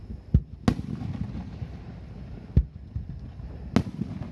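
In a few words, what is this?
fireworks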